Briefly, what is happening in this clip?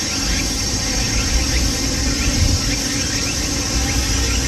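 Cicadas chirring steadily.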